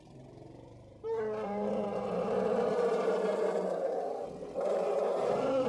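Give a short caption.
A large animal's long, loud call with a low pitch.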